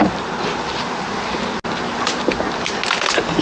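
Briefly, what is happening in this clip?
Welsh black honeybees buzzing around an opened hive.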